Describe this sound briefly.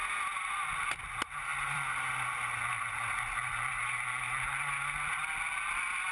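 Rotax Max 125cc two-stroke kart engine at racing speed, its pitch falling several times as it slows for corners and rising again as it accelerates out of them.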